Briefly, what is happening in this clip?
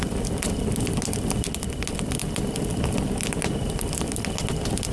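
Wood fire crackling, with irregular sharp pops and snaps over a steady low rumble.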